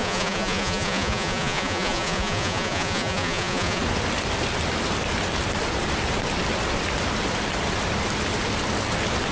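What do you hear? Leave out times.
Gentle rain falling steadily, with scattered drops ticking close by.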